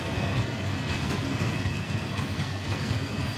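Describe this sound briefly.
Long train of loaded open freight wagons carrying coal briquettes rolling past at a steady speed: a continuous rumble of wheels on rail with clickety-clack over the rail joints and a few faint high wheel squeals.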